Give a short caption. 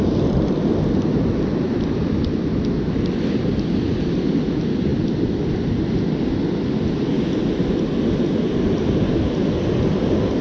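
Steady low rumble of wind buffeting the microphone, over the wash of surf breaking on the beach.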